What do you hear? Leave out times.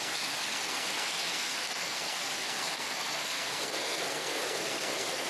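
Heavy rain pouring steadily onto a road and the water pooling on it, a dense even hiss.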